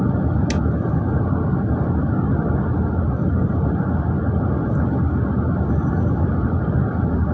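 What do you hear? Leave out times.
Steady rumble of road and engine noise heard inside a moving car's cabin, with no rise or fall in level.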